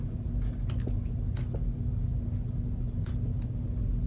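A few faint, scattered clicks and taps from sticker books being handled, the sharpest a little past three seconds in, over a low steady hum.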